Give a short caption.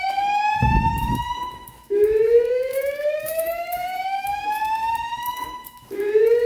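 Fire alarm speakers of a Notifier NFS2-3030 voice-evacuation system sounding the slow whoop evacuation tone.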